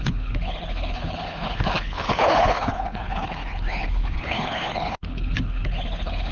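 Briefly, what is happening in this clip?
Tamiya DT-01 buggy's silver-can brushed electric motor whining as it drives past on asphalt.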